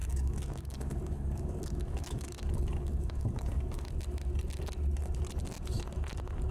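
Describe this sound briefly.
Lada 2107 driving over a rough dirt track, heard from inside the cabin: a steady low engine and road rumble.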